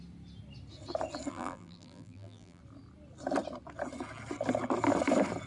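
Plastic toy truck wheels crunching and scraping over dry dirt and twigs in irregular bursts: a short run about a second in, then a longer, louder stretch in the second half.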